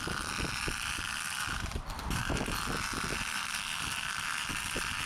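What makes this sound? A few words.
airsoft minigun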